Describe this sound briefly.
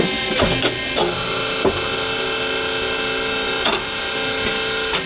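Steady machine hum with sharp metallic knocks and clicks as a steel drill bit studded with tungsten carbide buttons is handled on a steel fixture.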